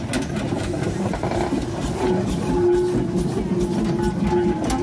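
1917 Aveling & Porter geared steam locomotive running slowly past hauling loaded wagons, its wheels giving a few sharp clicks over the rail joints.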